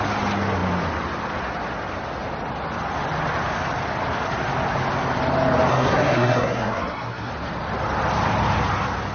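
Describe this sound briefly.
GRIKEY handheld car vacuum cleaner running with a steady rushing suction and motor hum; the hum changes pitch a few times as the nozzle is loaded against objects and picks them up.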